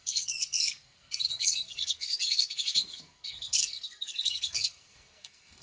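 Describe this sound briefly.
African lovebirds calling in an aviary: quick, high-pitched chirps in irregular clusters, with short pauses between them.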